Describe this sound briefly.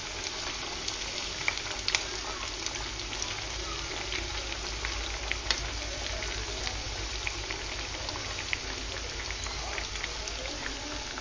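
Methi and maize-flour tikkis deep-frying in hot oil on a low flame: a steady bubbling sizzle with scattered crackles.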